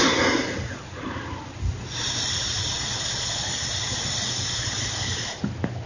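A breath of vapour exhaled at the start, fading within a second. Then a long draw of about three and a half seconds on a button-fired vape pen: a steady high hiss of air pulled through the device while its coil fires, stopping suddenly.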